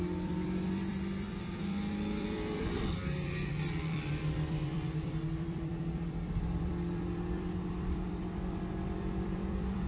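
Car engine heard from inside the cabin, accelerating hard at full throttle during a timed acceleration run: the revs climb, drop once with a gear change about three seconds in, then climb again more slowly.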